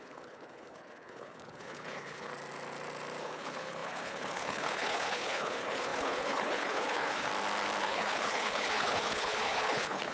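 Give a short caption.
Motorcycle engine under way, its revs climbing and falling with the throttle, over steady wind rush on the microphone.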